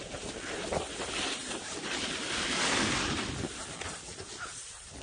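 Wind buffeting a handheld phone's microphone during a downhill snowboard run, with the board sliding through snow. The rushing is strongest around three seconds in and eases after that.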